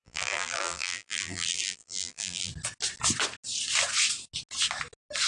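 Rustling and handling noise: a quick run of short, irregular scratchy bursts, as of a phone and a crinkly package being handled in the hand.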